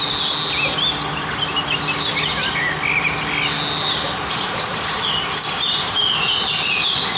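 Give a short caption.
Many small birds chirping and singing at once, overlapping throughout.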